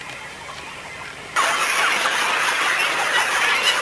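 A colony of white-breasted cormorants at their tree nests calling. A busy chatter of many overlapping bird calls starts suddenly about one and a half seconds in, after faint quiet background.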